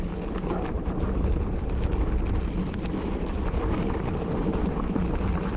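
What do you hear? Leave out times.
Wind rushing steadily over the microphone and the rumble of a mountain bike riding a rough, rocky trail, with occasional faint knocks.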